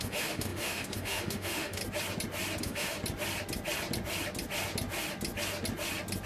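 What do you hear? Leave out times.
High-speed multi-nozzle LED pick-and-place machine running in production.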